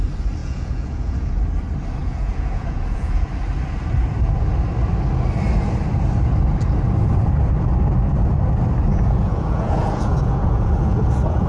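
Steady low rumble of a car on the move, heard from inside the cabin: engine and tyre noise on wet pavement, growing a little louder about halfway through.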